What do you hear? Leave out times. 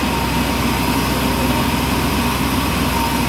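Large band sawmill running steadily, its band blade sawing boards from a log, with a constant loud machine noise and a steady high whine.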